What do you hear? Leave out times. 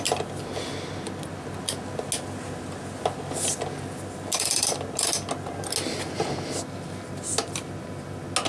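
Click-type torque wrench ratcheting a 13 mm socket on a BMW R1200 GSA's front brake caliper bolts, set to 38 Nm: short runs of light clicks and a few knocks, spread through.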